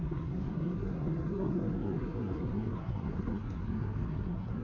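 Audi R8 V10 Plus driving along a road, its naturally aspirated V10 engine and the tyre noise making a steady low drone. The engine note rises a little and falls back in the middle.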